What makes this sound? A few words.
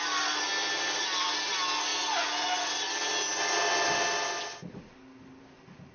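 table saw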